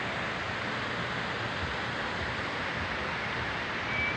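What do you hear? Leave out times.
Steady rushing outdoor noise of wind, with uneven low rumbling from wind on the microphone and a couple of faint short chirps.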